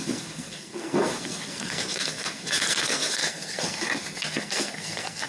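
Paper coffee filter, a Filtropa size 4 cone, crinkling and rustling as it is handled and pressed into a plastic Clever Coffee Dripper. It makes a run of short crackles, thickest about halfway through.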